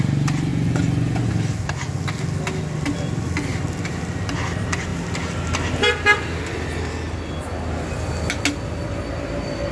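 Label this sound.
griddle spatula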